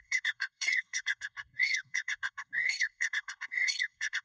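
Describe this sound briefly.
Grey francolin (dakhni teetar) calling.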